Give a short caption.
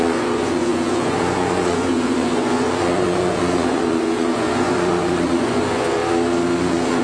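Corrugated cardboard production line machinery running.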